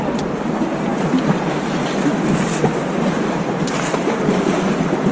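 Whitewater river rapids rushing, a steady, even wash of noise.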